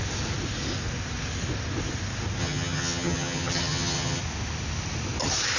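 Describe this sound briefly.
Wind buffeting the microphone in a steady low rumble, with a few brief swishes of a rope being hauled hand over hand through gloves.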